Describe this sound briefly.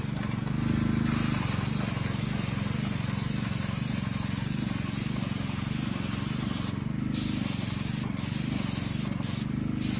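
Hose-fed paint spray gun hissing steadily as it lays down floor paint, over a steady low pump hum; the hiss thins out briefly several times.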